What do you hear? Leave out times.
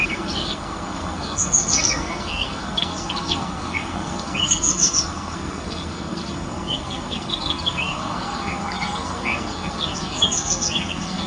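Wild birds singing and chirping.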